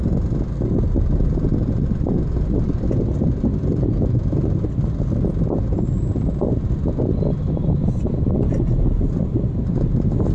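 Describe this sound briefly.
Road and engine noise heard inside a car's cabin while driving in slow traffic: a steady low rumble with a constant rough crackle over it.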